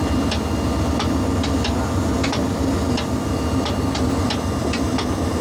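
Inside a diesel locomotive cab: a steady engine rumble and hum, with sharp clicks about every half second to second as the wheels roll slowly over rail joints.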